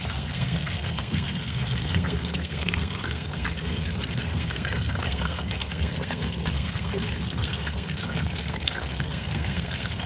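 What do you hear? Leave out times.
Steady trickle of running water, unbroken and even.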